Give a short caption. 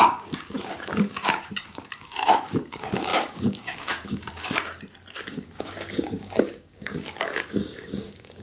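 Pit bull biting, tearing and chewing raw meat right at the microphone, with dense, irregular wet smacks and bites.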